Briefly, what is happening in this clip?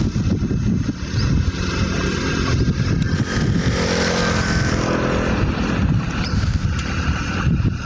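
Motor vehicle engine running steadily on the move, with wind buffeting the microphone.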